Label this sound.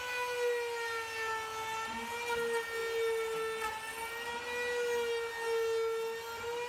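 trim router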